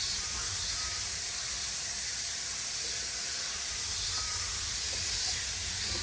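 Steady outdoor background hiss with a low rumble underneath, and no clear event standing out.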